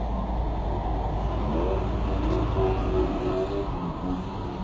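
A steady low rumble that drops away about halfway through, with faint voices over it.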